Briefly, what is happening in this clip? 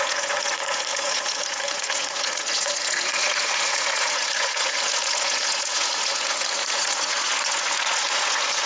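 Sooji (semolina) pakoda batter deep-frying in hot refined oil in a kadai: a steady, dense crackling sizzle.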